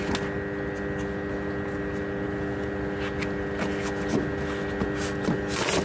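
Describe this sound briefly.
Steady electrical hum made of several even tones. Over it, paper rustling and handling clicks come now and then.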